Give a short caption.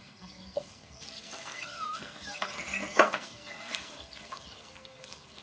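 Chickens clucking in the background with many short, thin chirps, and a few sharp knocks on a metal tabletop as young monkeys scramble over it.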